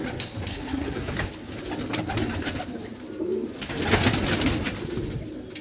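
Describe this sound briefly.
A flock of domestic racing pigeons cooing continuously in a loft, with now and then a short burst of wing flapping.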